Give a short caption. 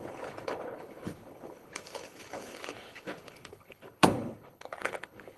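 Plastic house wrap rustling and crinkling as a roll is unrolled and pressed against wood framing.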